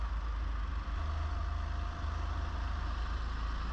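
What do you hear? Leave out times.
Go-kart engine running continuously with a deep, steady hum, heard from onboard the kart as it is driven around the circuit.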